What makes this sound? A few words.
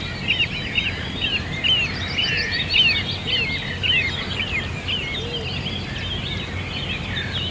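bird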